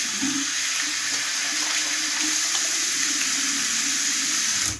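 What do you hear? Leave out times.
Tap water running into a bathroom sink.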